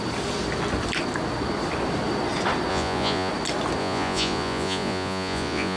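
Close-up chewing of a mouthful of Kentucky Fried Chicken with the mouth closed, with a handful of short, sharp wet crunches and mouth clicks, the loudest about a second in.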